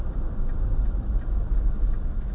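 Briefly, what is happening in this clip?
Steady low rumble of a car driving, with engine and tyre noise heard from inside the cabin through a dashcam microphone.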